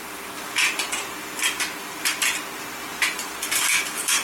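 Light, irregular plastic clicks and taps, about eight of them, as hands fit a wiring cap over the wire joints and seat the wires and cap in the plastic housing of an Orpat timepiece.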